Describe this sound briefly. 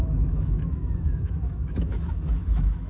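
Inside an ElectraMeccanica SOLO three-wheeled electric car on the move: a steady, loud low rumble of road and tyre noise, with a faint electric-motor whine gliding up and down in pitch as the speed changes.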